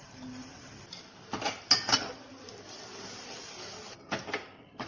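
Steel spoon clinking and scraping against an aluminium cooking pot as chicken pieces are stirred into the masala: a few sharp knocks about one and a half to two seconds in, and more near the end.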